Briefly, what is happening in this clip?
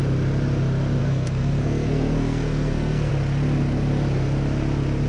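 A motor vehicle's engine running steadily under way, a low drone that wavers slightly in pitch.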